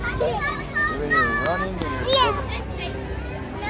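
Young children's voices: high-pitched chatter and calls that rise and fall, with several sharp squeals in the middle, over a steady low background hum.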